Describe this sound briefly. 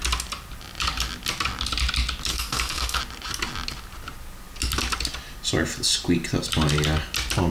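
Typing on a computer keyboard: irregular runs of quick keystroke clicks with short pauses between them.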